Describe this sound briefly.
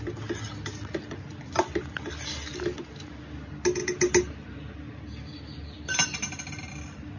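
A metal spoon scraping, tapping and clinking against a steel pressure-cooker pot and a blender jar as a coconut-milk curry mixture is emptied in and stirred.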